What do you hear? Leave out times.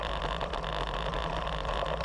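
Steady wind rush and rumble on the microphone of a bicycle-mounted camera riding at race speed, mixed with tyre noise on rough pavement and many small rattling clicks from road vibration.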